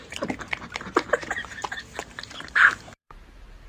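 A dog chewing a honey bun: a quick, irregular run of loud smacking chews. It cuts off suddenly about three seconds in.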